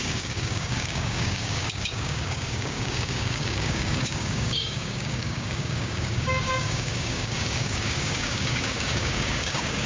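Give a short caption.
Stir-fry sizzling in a hot steel wok over a burner, with now and then a scrape or knock of the metal ladle. Motorbike traffic runs behind it.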